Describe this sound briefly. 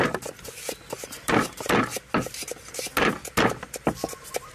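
Garlic cloves being crushed on a wooden chopping board with a stone pestle: about a dozen sharp knocks of stone on wood, coming in quick runs of two or three.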